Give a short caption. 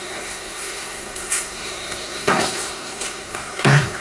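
Paper being torn by hand into small scraps: scattered short tearing snaps and rustles.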